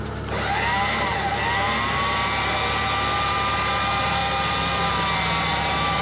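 A motor starts about half a second in with a whine that rises as it spins up, then runs steadily with small dips in pitch under load. A vehicle engine idles underneath.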